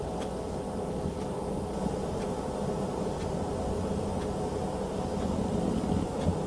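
Steady buzzing hum of a small electric motor, from a battery-powered furry cat toy running under a fleece blanket, with a few faint ticks.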